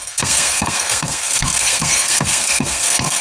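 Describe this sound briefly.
Hand hammer tapping steadily on a deep-well socket and extension, driving a concrete anchor's locking pin home.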